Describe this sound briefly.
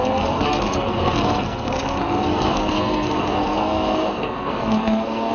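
BMW E30 rally car's swapped-in M50 2.5-litre straight-six, heard from inside the cabin, revving hard through the gears on a gravel stage. Its note climbs again and again and breaks off at each gear change, over the steady rumble of tyres on gravel, with the odd sharp knock.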